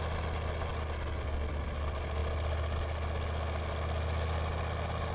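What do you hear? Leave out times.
1996 Chevy K1500's 6.5-litre turbo-diesel V8 pulling steadily uphill through a straight-piped 4-inch exhaust, with a steady turbo whistle over the low engine note.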